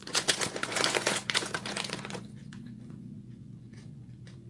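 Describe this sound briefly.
Foil-lined plastic snack bag crinkling as it is handled.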